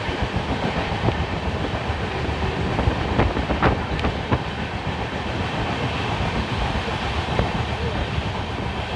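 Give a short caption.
Moving passenger train running along the track: a steady rumble with irregular clicks and knocks of the wheels over the rails.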